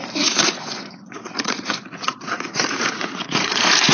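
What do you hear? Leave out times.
A small cardboard toy box being torn open by hand and its packaging handled: irregular tearing, crinkling and clicks.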